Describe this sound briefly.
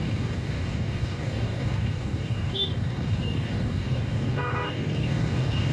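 Motorbike traffic: a steady low rumble of engines and road noise.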